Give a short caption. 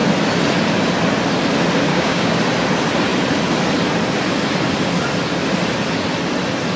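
Union Pacific train's cars rolling past on the rails.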